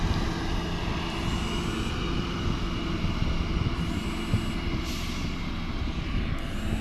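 SANY single-drum road roller's diesel engine running steadily as the machine drives along, with a constant low hum.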